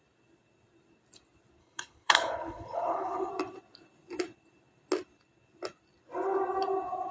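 A woman bites a hard white chalky lump with one sharp crunch about two and a half seconds in. A few short crunching clicks follow as she chews. Twice she hums a held, closed-mouth "mmm", each about a second and a half long.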